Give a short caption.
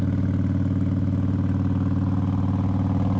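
Harley-Davidson Road King's V-twin engine running at a steady, nearly constant pitch while the motorcycle is ridden.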